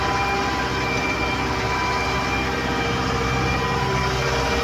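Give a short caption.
SAME Leopard 90 Turbo tractor's turbocharged diesel engine running steadily under load while pulling a subsoiling implement through the soil, heard from the driver's seat.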